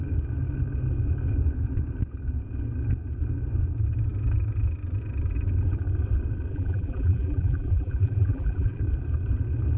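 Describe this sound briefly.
Wind buffeting and road rumble on a bicycle-mounted action camera while riding, a steady low rumble.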